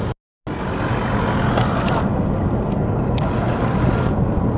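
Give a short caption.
Rescue boat's outboard motor running with a steady low rumble, its wash churning the water at the stern.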